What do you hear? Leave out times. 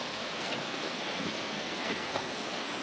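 Steady hiss of rain falling, with no distinct drops or rhythm.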